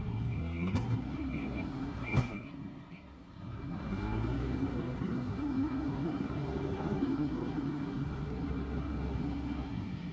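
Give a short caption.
Hidromek 102S backhoe loader's diesel engine running and revving up and down repeatedly as the machine works its front bucket in soil, with its reversing alarm beeping in three spells as it backs up. A few sharp metallic knocks sound along the way.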